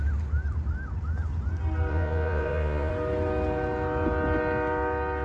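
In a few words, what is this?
train horn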